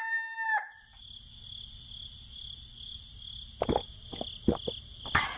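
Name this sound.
rooster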